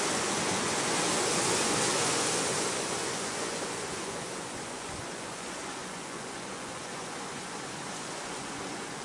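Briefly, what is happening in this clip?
Ocean surf washing into a cove and over shoreline rocks.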